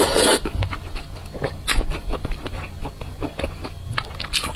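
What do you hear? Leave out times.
Close-up eating of spicy soup noodles.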